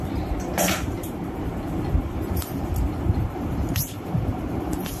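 Puppy gnawing and chewing a chew toy: soft squishing sounds with a handful of sharp clicks, the loudest about a second in.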